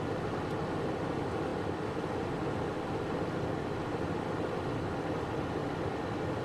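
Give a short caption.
Steady cockpit noise of a Cessna Citation Encore on final approach in landing configuration: the airflow rush and hum of its twin turbofan engines, with a faint steady high whine.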